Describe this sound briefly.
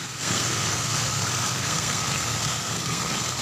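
Heavy rain hissing over motorcycle and car engines running in slow street traffic on a wet road.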